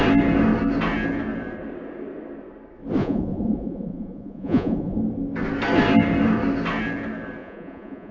Sound effects > Other
dark metallic hitting sounds with atmospheric background/echo/reverb
Dark metallic objects hitting/impacting each other, or hitting wall with echo/reverb.